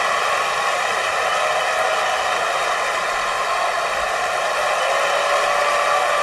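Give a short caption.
A large concert audience applauding: dense, steady clapping with scattered cheers and shouts on top.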